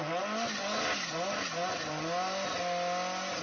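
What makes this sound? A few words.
car engine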